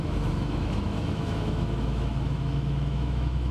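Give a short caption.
Interior sound of a LiAZ-5292.65 city bus driving: the engine and drivetrain drone steadily.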